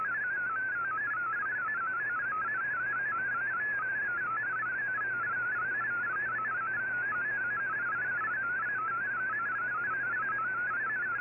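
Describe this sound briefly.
Shortwave MFSK digital-mode data signal from an Icom IC-R8600 receiver: a warbling stream of rapidly hopping tones over hiss as Fldigi decodes text.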